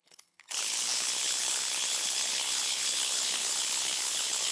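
Cordless electric ratchet running steadily on a bolt of a V8's intake manifold, starting just under half a second in and dying away near the end.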